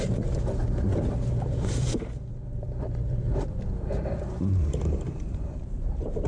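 Steady low machine hum with rustling and handling noises; the hum cuts off abruptly about two seconds in, leaving a quieter stretch with a few sharp clicks.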